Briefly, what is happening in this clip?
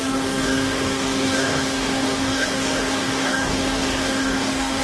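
Machinery of a biomass wood-briquette production line running steadily: a loud constant motor hum with a faint higher note pulsing at an even rate.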